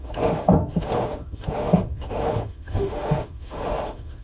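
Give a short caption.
Wooden spoon mashing and stirring a crumbly tofu cheese mixture in a ceramic bowl.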